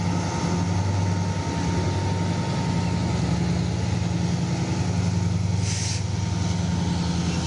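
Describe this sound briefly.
Freight train passing close by: the diesel locomotives' engines run with a steady low drone while open gondola wagons roll past.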